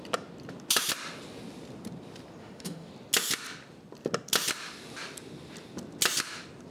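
Pneumatic brad nailer firing brads to tack a glued wooden fence onto a plywood sled base. There are about six sharp shots, roughly one every second or so.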